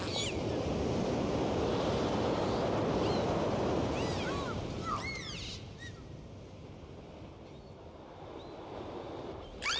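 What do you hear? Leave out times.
Dolphins whistling: repeated high whistles that arch up and down in pitch.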